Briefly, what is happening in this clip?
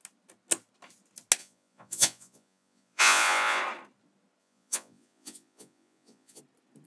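Small neodymium magnetic balls clicking sharply one by one as they snap onto a cluster of balls, at an irregular pace like typing.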